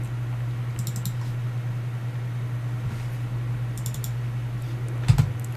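A few short clusters of clicks from a computer keyboard and mouse, about half a second in, around three and a half seconds in and near the end, over a steady low hum.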